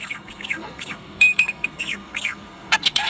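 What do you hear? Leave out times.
A male budgerigar chattering in a fast stream of warbling chirps, clicks and squeaky squawks.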